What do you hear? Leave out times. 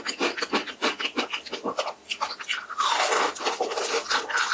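Seasoning-coated crispy fried chicken being bitten and chewed: a dense run of crisp crunches and wet mouth sounds, louder in stretches.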